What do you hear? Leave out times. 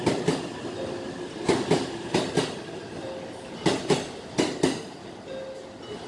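JR East E531 series commuter train's steel wheels clacking over rail joints as it rolls slowly along the platform.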